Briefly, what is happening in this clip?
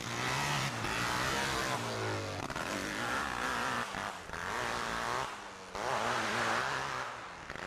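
Hillclimb racing motorcycle engine revving hard at full throttle up a steep dirt hill, its pitch sweeping up and down.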